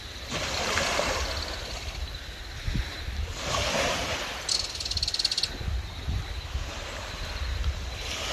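Wind buffeting the microphone outdoors: a low rumble that swells in gusts, with a brief high rattle about four and a half seconds in.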